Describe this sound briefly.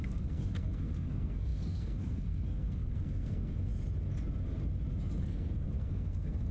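Steady low rumble of jet engines and rushing air inside an Airbus A320's cabin during the descent to landing, with a faint steady hum under it.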